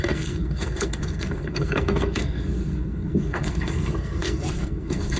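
Stiff blank player boards from a board game kit tapping and sliding against each other as they are handled one by one, a scatter of light clicks with one sharper tap about two seconds in.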